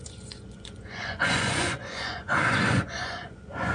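A child blowing air into a stretched sheet of slime to puff up a bubble: three breathy puffs, each about half a second long.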